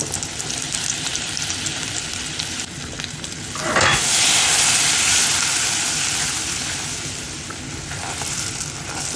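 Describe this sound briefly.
Butter sizzling in a hot stainless steel pot, with a few clicks of a spoon against the pot.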